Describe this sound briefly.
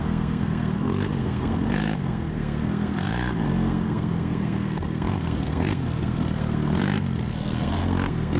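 Off-road vehicle engine running hard on a trail, its pitch rising and falling again and again with the throttle, with scattered knocks and scrapes.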